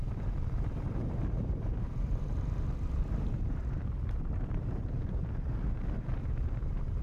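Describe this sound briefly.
Royal Enfield Classic 350 single-cylinder motorcycle engine running steadily while riding.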